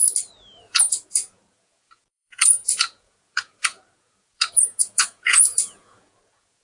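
Freshly repaired air-conditioner control board squealing on power-up: its switch-mode power supply gives thin, very high-pitched whistles that rise in pitch, with scattered clicks, for a few seconds before it settles. The technician takes the noise for heavy capacitor charging.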